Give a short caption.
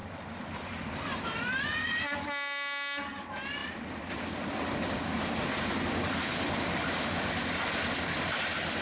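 Diesel locomotive horn blowing as the express approaches.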